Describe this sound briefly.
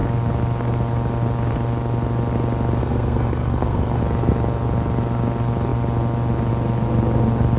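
Steady electrical mains hum with faint hiss and a few scattered clicks, the background noise of an old film soundtrack.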